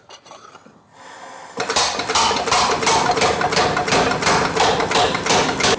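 Big Blu 155 air power hammer working a textured titanium plate in bowl dies to dish it into a bowl. About one and a half seconds in it starts a fast, even run of blows, about four or five a second, with the struck metal ringing, and pauses briefly near the end.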